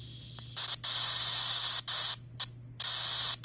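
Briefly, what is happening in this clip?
Radio static hiss from a software-defined radio receiver tuned across empty UHF channels, with a steady hum underneath.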